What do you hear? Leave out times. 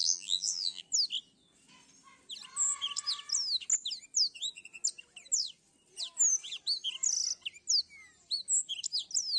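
Black-throated canary singing.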